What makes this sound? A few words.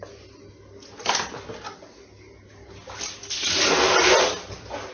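water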